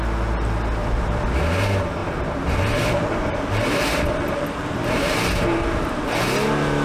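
Genesis G80's turbocharged engine running, heard from outside near the exhaust, with a few short rises and falls in revs as the throttle is blipped.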